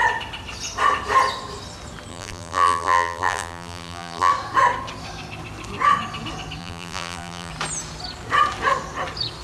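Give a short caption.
A dog barking repeatedly, in about seven short runs of two or three barks each, with pauses between them.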